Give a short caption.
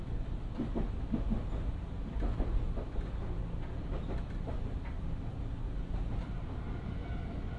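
Nankai 2200 series commuter train running along the track, heard from on board: a steady low rumble.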